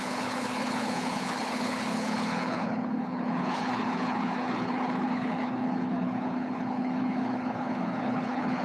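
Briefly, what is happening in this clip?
Scania truck's diesel engine running steadily at a high, even speed, loud and close.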